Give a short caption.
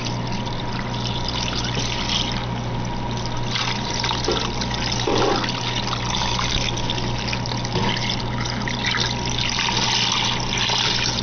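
Raw crab shells clacking against a stainless steel pan as they are laid in one by one.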